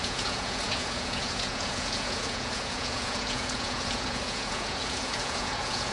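Steady rain falling, a continuous hiss dotted with the patter of individual drops.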